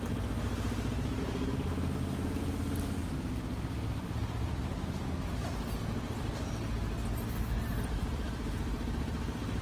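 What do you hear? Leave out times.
An engine running steadily at an even low pitch.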